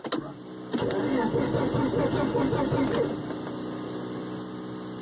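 A Volvo twin-cam engine cranking rhythmically on its starter for about two seconds without firing: a no-start. When the key is let go, the electric fuel pump keeps running with a faint steady hum, showing that the pump works.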